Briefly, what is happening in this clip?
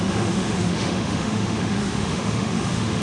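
Steady low hum of open refrigerated supermarket display cases, with a constant background noise of fans and machinery.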